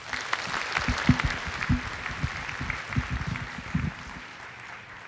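Audience applauding: many people clapping together, fading out over the last second or so.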